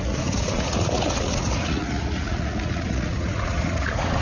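A steady low machine hum under an even hiss of agitated water, as from the aeration running in a biofloc fish tank.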